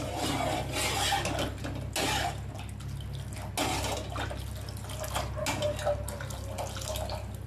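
Steel ladle stirring chicken soup in a metal pot: a few sharp clinks and scrapes of metal on the pot, with broth splashing and pouring back from the ladle.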